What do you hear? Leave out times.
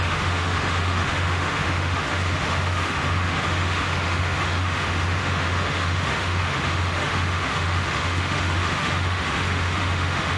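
Ship's machinery running steadily during a cargo-net hoist: a low, pulsing engine drone under a higher whine.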